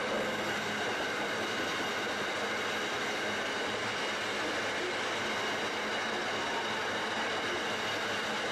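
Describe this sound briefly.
Grain train's hopper wagons rolling past on the track: a steady running noise of wheels on rail, with a few steady high-pitched tones held over it.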